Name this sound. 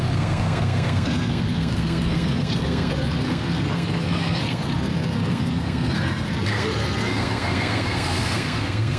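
car engine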